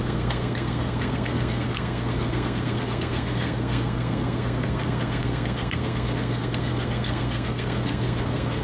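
Fine-tooth plastic comb scratching through short, tightly coiled hair against the scalp, close to the microphone, working dandruff loose: a run of quick, dry scratching strokes over a steady low hum.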